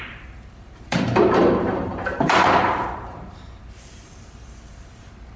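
Pool balls: a faint cue-tip tap, then a sharp crack as the cue ball hits an object ball. About a second later the pocketed ball drops and rumbles down through the table's ball return, ending in a loud ringing clack near two and a half seconds in as it knocks into the balls already collected there.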